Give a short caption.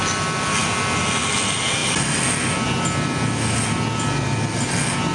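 Corded electric hair clipper buzzing steadily as it cuts hair close up.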